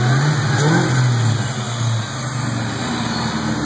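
A 2004 SVT Cobra's Whipple-supercharged 4.6-litre DOHC V8 running, with two short rises in revs in the first second or so before it settles back to a steady idle.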